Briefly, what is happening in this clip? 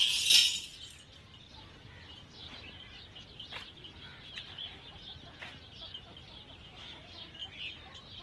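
Many small birds chirping steadily, a dense twittering chorus with no engine running.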